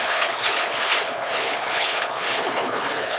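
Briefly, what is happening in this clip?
A hand wiping the top of a small fridge with a wad of tissue.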